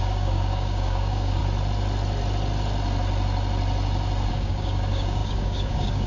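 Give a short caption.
Diesel engines running steadily: a JCB 3DX backhoe loader's engine working its backhoe arm.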